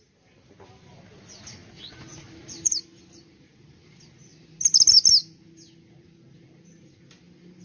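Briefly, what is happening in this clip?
A caged mantenan gunung (a minivet) singing.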